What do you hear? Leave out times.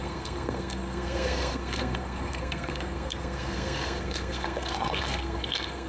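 Mouth smacks as sauce is licked off the fingers, a few sharp clicks and knocks of bottle and glassware being handled.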